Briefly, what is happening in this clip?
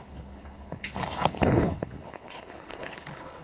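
Scuffs and rustles of someone moving and handling the camera in a small brick tunnel.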